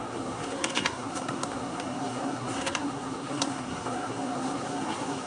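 A motor running with a steady hum made of several held tones, with a few faint clicks over it.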